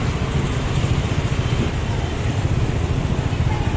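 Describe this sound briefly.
Busy market-street traffic noise: motorcycles and scooters running close by, a steady low rumble.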